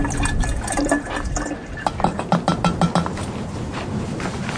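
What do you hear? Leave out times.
Water pouring from one canteen into another, splashing and filling.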